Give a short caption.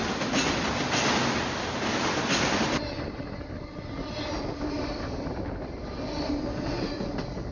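Union Pacific freight train of autorack cars rolling past, steel wheels clattering over the rail joints in a steady loud rumble.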